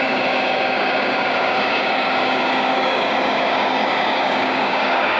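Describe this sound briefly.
Hydraulic pump and drive of a radio-controlled Liebherr R970 SME model excavator whining steadily while it works its boom and log grapple. The whine's pitch dips and rises now and then as the load changes.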